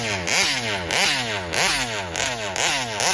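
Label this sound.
RC car engine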